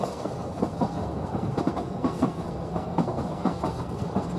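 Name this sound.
train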